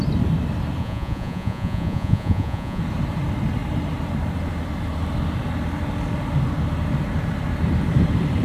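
Small narrow-gauge field-railway diesel locomotive running with a long train of peat wagons, a steady low engine rumble that grows louder near the end as it approaches.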